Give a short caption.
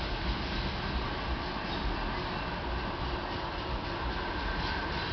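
Tank cars of a freight train rolling past a grade crossing: a steady rumble and clatter of steel wheels on the rails, with brief high-pitched wheel squeals now and then.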